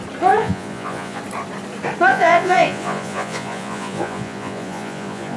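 Two short, high-pitched wavering voice sounds, the second one longer, about half a second in and again about two seconds in.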